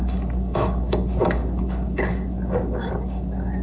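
A few light clicks and clinks of a metal spoon on glass, one with a brief glassy ring about two seconds in, as chopped garlic is scooped up.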